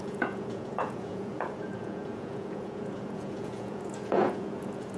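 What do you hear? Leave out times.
A spoon scraping thick batter out of a glass mixing bowl into a glass loaf pan, giving irregular clicks and knocks against the glass.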